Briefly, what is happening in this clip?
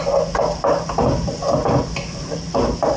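Wooden spoon stirring in a metal cooking pot: a quick, irregular run of knocks and scrapes against the pot, over a steady low hum.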